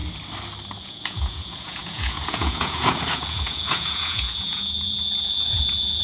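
A steady high-pitched insect drone, growing louder in the second half, over footsteps and rustling, with soft thumps about every half second and scattered crackles.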